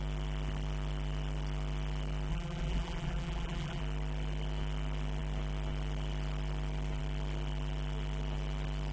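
Steady electrical mains hum: a low, even buzz with many overtones that does not change.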